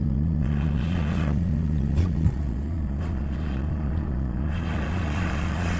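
Invacare Perfecto oxygen concentrator's twin-piston compressor running with a steady hum. Two stretches of hissing come about a second in and again near the end, with a couple of low knocks a little after two seconds.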